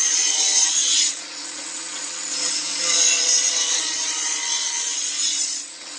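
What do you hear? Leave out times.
Table saw cutting thick wooden blocks: a steady motor hum under the blade's harsh cutting noise, which drops away briefly a few times between passes.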